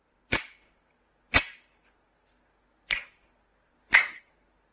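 Finger cymbals (zills) muted with masking tape, struck together in single strokes: four short metallic clinks roughly a second apart, and a fifth right at the end, each ring cut off quickly by the tape.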